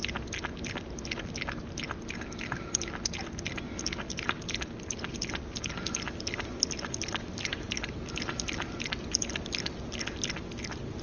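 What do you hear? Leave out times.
Chihuahua puppy lapping water from a stainless steel bowl.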